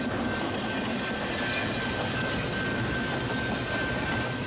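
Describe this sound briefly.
Freight train rolling past close by: a loud, steady rumble of wheels on rail with faint repeated clicks, and a thin high tone held throughout.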